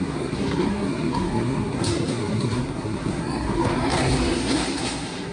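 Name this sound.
machinery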